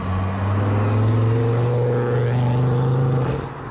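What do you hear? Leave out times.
A run of performance cars accelerating hard away one after another, each engine rising in pitch and dropping back at gear changes, with abrupt cuts between cars.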